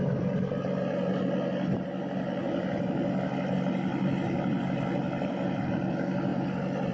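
Inboard engine of a wooden klotok motorboat running steadily under way, an even drone with a constant pitch.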